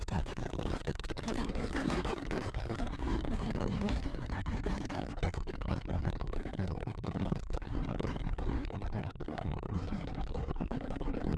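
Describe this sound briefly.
Two Class 47 diesel locomotives' Sulzer twelve-cylinder engines running at the head of the train, heard from an open coach window just behind them, mixed with heavy wind buffeting on the microphone. The sound is very loud and steady.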